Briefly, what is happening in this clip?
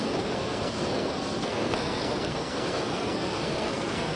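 Storm wind buffeting the microphone in a steady, even rush, mixed with heavy surf breaking against the rocks of a jetty.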